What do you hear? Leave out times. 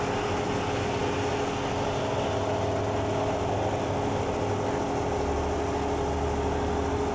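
An engine running steadily, a constant droning hum.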